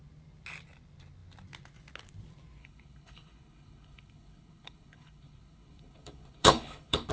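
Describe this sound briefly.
Small handling sounds: a wooden stir stick scraping and tapping in plastic plugs and a plastic mixing cup.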